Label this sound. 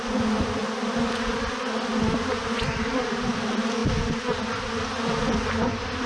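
bee swarm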